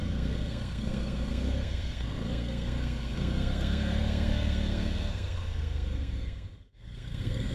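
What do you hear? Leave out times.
ATV engine revving and easing off again and again while riding.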